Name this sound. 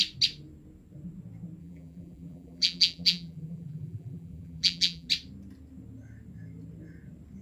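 tailorbird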